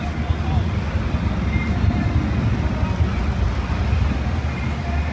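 Steady low rumble of indoor background noise with faint voices in the distance.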